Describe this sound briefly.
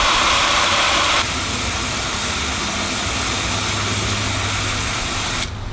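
Garden hose spray nozzle jetting water into a pot as it fills, a steady hissing splash.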